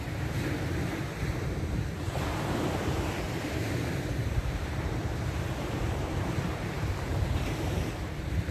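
Small waves breaking and washing up on a sandy shore, with wind buffeting the microphone.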